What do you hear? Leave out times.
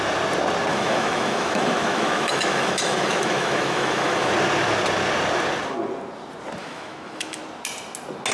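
Plastic engine-bay cowl trim and covers being handled and clipped into place: a string of scattered clicks, knocks and scraping rubs.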